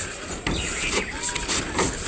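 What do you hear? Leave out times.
Scattered knocks, clicks and rustling from hands working an electrical conduit pipe and its fitting on a steel rebar mat over plastic sheeting.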